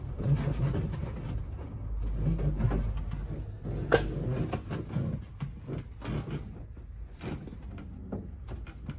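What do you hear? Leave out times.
Rustling and scuffing of a car headliner being pulled taut and pressed up against the roof by hand.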